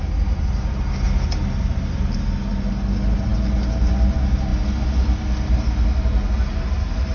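A steady low rumble, with a few faint clinks of a knife and fork on a plate.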